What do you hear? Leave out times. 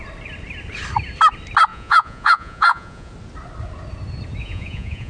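Turkey yelping.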